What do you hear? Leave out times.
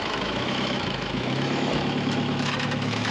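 4WD ute's engine running under load as the vehicle crawls along a rough dirt track towing a camper trailer, with a steady low drone. The level drops abruptly several times.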